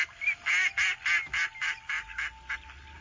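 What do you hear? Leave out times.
Ducks quacking in rapid runs of calls.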